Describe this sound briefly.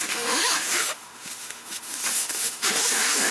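Zipper of a padded hard-shell tool case being pulled open around its edge in two stretches of rasping, with a couple of short clicks from handling the case just before.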